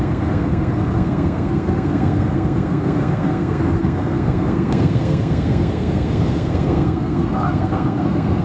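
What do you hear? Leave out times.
Steady cabin noise inside a Boeing 747 on final approach.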